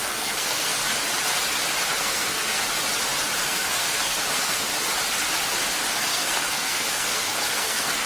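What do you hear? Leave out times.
Shallow water spilling over a low ledge in a thin cascade, a steady even splashing rush.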